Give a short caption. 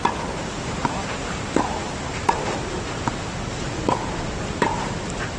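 Tennis ball struck with rackets in a volley drill.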